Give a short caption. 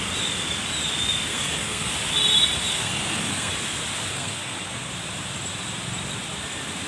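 Road traffic on waterlogged streets.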